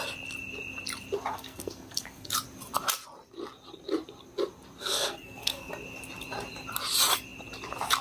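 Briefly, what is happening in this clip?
Close-miked chewing and wet mouth sounds of someone eating instant noodles by hand, with irregular smacks and clicks and now and then a crisper bite.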